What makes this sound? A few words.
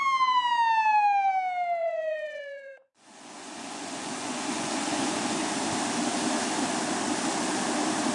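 siren; water main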